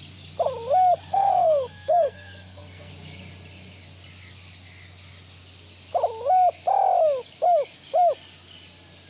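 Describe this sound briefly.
Spotted dove cooing.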